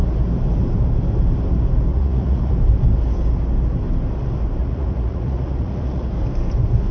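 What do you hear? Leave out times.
Road and engine noise inside a moving car's cabin: a steady deep rumble.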